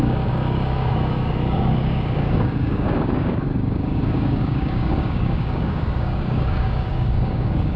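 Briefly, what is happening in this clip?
Quad bike engine running steadily under way over a dirt track.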